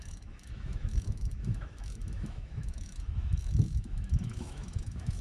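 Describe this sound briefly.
Spinning reel being cranked, a fast run of clicking and whirring from its gears, as a hooked fish is wound up on a bent rod. Low rumble of handling and wind underneath.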